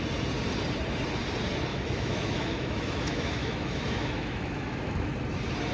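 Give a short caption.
Steady mechanical drone with a low hum, with a few light clicks as the hood switch's wiring connector is handled.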